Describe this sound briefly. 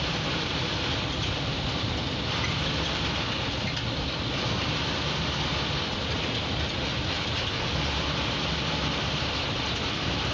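Inside the cab of a moving MSRTC state transport bus: the engine running steadily under way with continuous road and cabin noise.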